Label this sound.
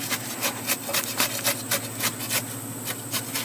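trowel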